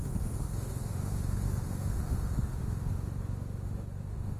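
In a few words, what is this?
motorcycle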